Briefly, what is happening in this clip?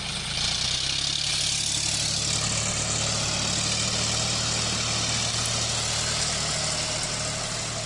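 John Deere 5050 D tractor's three-cylinder diesel engine running under load as the 4WD tractor works through mud and tall grass.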